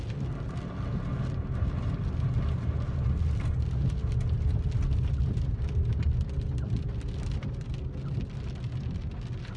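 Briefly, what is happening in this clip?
Rain and wet-road noise heard from inside a moving car's cabin: a steady hiss of rain over a continuous low rumble of engine and tyres.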